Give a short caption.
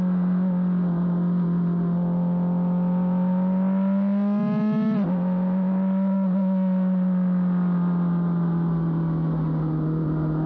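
Onboard sound of an F4 race car's four-cylinder engine running hard at fairly steady revs, its pitch swelling and easing through the corners.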